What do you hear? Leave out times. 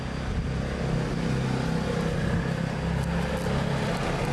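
Road traffic: motor vehicles running and passing.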